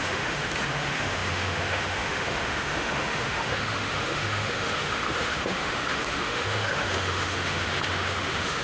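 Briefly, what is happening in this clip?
A small forest stream babbling steadily, with a few light taps and clicks from bamboo skewers being worked through a raw chicken.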